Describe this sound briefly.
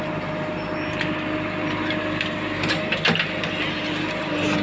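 JCB 3DX backhoe loader's diesel engine running steadily, heard from inside the open cab, with a few short clanks and knocks from the machine.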